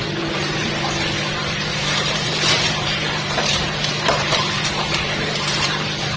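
A steady low hum with a light hiss, and a few small sharp clicks and rustles in the second half, the sharpest near the end.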